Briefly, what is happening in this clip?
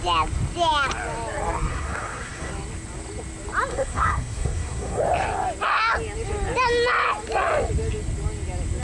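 Young children's voices calling out and squealing at play, in short high-pitched shouts.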